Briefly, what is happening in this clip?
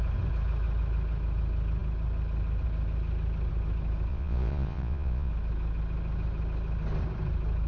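A towboat's engine running steadily at low speed as a constant low drone, pulling a 45 ft Sea Ray yacht on a tow line.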